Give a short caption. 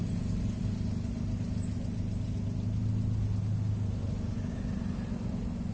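A motor vehicle engine idling close by, a steady low hum.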